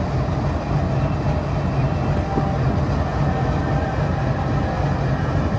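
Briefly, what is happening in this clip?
GEU-40 diesel-electric locomotive's engine running with a steady low rumble.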